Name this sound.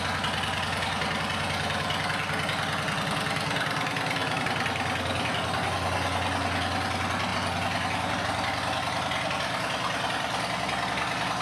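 motorcycle engine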